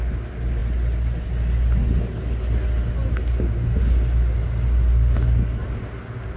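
A moving boat: its motor and the water running along the hull make a steady low rumble that swells and fades, with wind on the microphone.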